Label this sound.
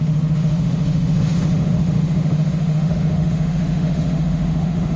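diesel locomotive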